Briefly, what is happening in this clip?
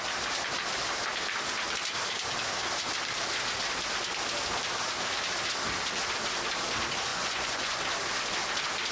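T5 machine working soil: a loud, steady, dense patter like heavy rain.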